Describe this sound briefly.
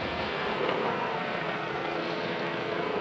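A steady engine drone.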